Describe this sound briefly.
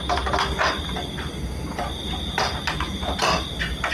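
Irregular light clicks and knocks of wires, connectors and the circuit board of a CRT television being handled.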